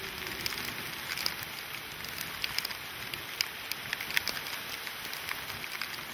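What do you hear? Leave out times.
Hurricane wind driving rain and sea spray: a steady rushing noise, with many sharp ticks of drops striking close to the microphone.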